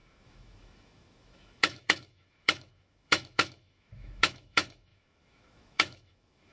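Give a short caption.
Shots from an AR-style semi-automatic rifle fired one at a time.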